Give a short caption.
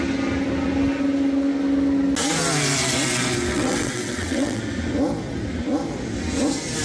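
Racing motorcycle engines running at high revs on the circuit: a held engine note with several rising sweeps in pitch as bikes accelerate.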